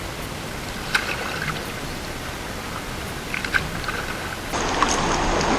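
Kayak paddling on a river: a few light paddle splashes and drips over faint water noise. About four and a half seconds in, the water noise turns louder and busier.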